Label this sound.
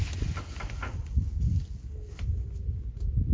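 wind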